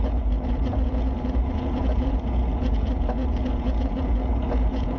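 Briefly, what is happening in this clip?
Steady motor hum from the vehicle carrying the camera, with a heavy low rumble of wind and road noise on the microphone.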